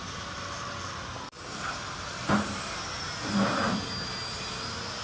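Steady background hiss with a short sharp knock about two and a half seconds in and a second, rougher thump about a second later.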